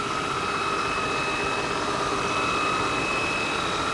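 Small electric motor and propeller whining steadily at a high pitch that wavers slightly, over a hiss of background noise.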